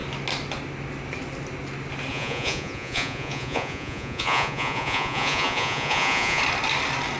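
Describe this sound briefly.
Clear plastic dome lid of a Coolatta cup clattering and scraping across a tile floor as a ferret pushes it with its nose, in irregular clicks and short scrapes.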